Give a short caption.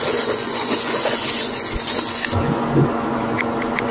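Handling noises: a few sharp clicks.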